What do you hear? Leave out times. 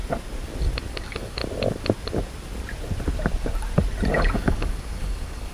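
Underwater sound picked up by a camera just below the lake surface.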